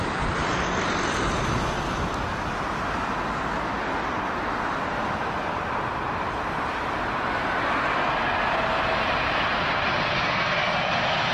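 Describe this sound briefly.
British Airways Boeing 777-200 landing low overhead.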